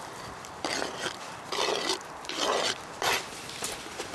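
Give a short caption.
Chopped herbs scraped off a wooden cutting board into a metal pot of soup.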